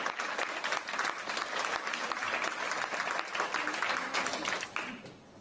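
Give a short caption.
Audience applauding.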